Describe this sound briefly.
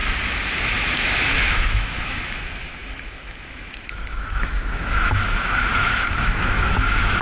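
A snowboard sliding and hissing through deep powder snow, with wind rumbling on a helmet-mounted microphone.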